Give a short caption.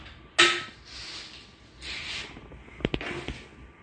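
Scattered knocks and clunks of painting gear being handled: a paintbrush on an extension pole and a metal paint can being moved and set down.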